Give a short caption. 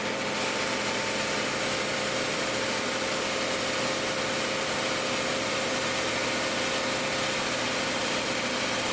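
2021 Subaru Crosstrek's 2.5-litre FB25D flat-four boxer engine at a steady fast idle shortly after a cold start, the engine still cold.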